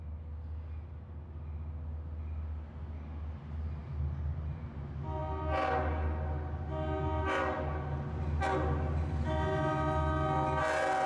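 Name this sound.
diesel locomotive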